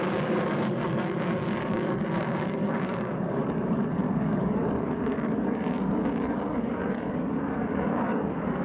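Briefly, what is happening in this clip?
F-16 Fighting Falcon's jet engine running at high power, its afterburner lit, during a low display pass: a loud continuous roar whose tone sweeps up and down as the jet passes.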